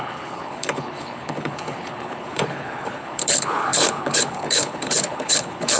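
Small hand ratchet clicking as it backs out a screw on a wiper motor cover: a few stray clicks at first, then a steady run of sharp clicks, about two or three a second, from a little past halfway.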